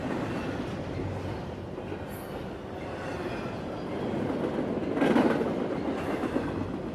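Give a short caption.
A long train of rail cars passing fast, the wheels clacking rapidly over the rail joints in a continuous clatter that swells and eases several times.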